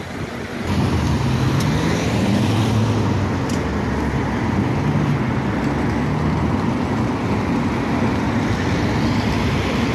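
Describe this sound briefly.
Road traffic.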